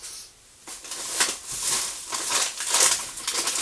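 Plastic packaging crinkling and rustling in irregular bursts as groceries are pulled out of a delivery box, starting about a second in and getting busier toward the end.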